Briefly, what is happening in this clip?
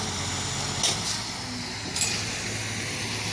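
Diesel engine of a small crawler bulldozer running steadily with a low drone.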